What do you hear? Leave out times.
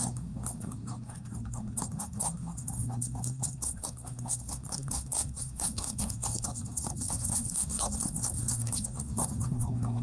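Two rabbits chewing leafy greens (lettuce, collard greens and parsley).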